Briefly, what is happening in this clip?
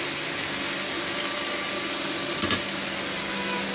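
Marinated meat slices sizzling on a hot ridged grill pan: a steady hiss.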